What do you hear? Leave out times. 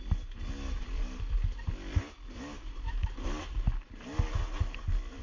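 Enduro dirt bike's engine revving up and down constantly as it is ridden over a rough woods trail, with knocks and rattles from the bumps.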